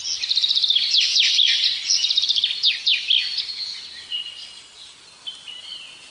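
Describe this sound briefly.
A songbird singing.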